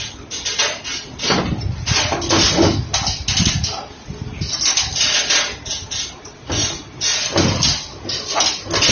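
Handling noise of a copier fuser's cleaning web roll and its sheet-metal bracket: irregular clicks, knocks and rubbing as the roll is worked into the frame.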